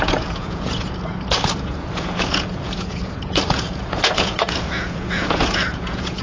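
BMX bike riding over concrete and up a wall: scattered sharp clicks, rattles and knocks from the bike, over a steady low hum.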